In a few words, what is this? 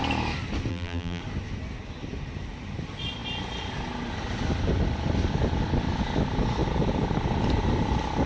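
auto-rickshaw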